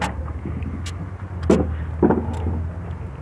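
Knife on a plastic cutting board while filleting fish: a few sharp knocks and clicks, the loudest about one and a half seconds in, over a low steady rumble.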